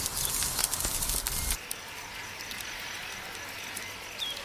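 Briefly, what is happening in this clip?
Meat sizzling on a barbecue grill: a steady hiss with scattered clicks and crackles.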